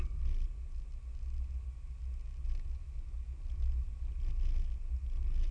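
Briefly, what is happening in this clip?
Low, steady rumble of a 4x4 vehicle working slowly along an off-road trail.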